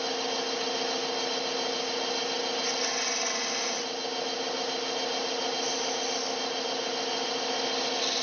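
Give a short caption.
Wood lathe running with a steady hum while a small hand-held tool scrapes into a spinning cherry workpiece, a hissing cut in repeated short passes.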